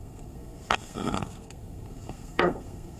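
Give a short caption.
Small screwdriver backing screws out of a plastic toy figure: faint ticks and scrapes.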